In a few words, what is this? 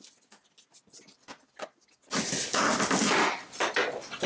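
cardboard box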